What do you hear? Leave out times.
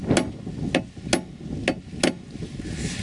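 Small hammer tapping a centre punch, made from an old tap, against the steel wiper mounting point to mark the centre for drilling.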